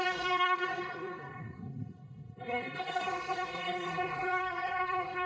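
A military bugle call on a brass instrument. A long held note fades out about one and a half seconds in. Just under a second later comes a short higher note, which leads into another long held lower note lasting to near the end.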